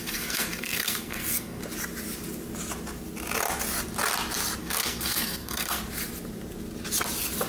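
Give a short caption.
Scissors snipping through two layers of folded construction paper, in short irregular runs of cuts with brief pauses between them.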